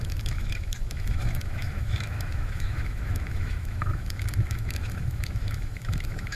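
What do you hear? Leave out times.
Wind buffeting the camera microphone in a steady, fluttering rumble. A few sharp clicks and knocks come through as ski crampons are handled and fitted to touring skis.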